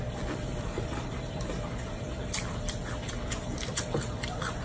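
A fork clicking and scraping on a plate of salad while eating: small, scattered ticks, the sharpest about halfway through.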